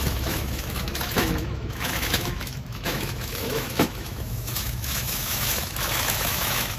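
Rustling and crinkling of things being handled and packed into a box, with scattered small knocks, one sharper knock a little past the middle.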